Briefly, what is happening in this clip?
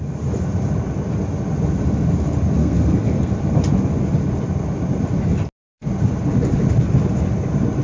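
Steady rumbling running noise of a passenger train heard from inside the carriage, with faint intermittent clicks.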